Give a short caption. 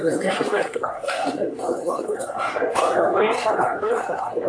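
Indistinct voices of people talking, with no clear words; some brief light clicks among them.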